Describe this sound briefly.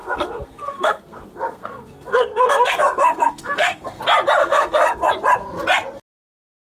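Caged dogs barking repeatedly in quick, overlapping bursts, with some yipping.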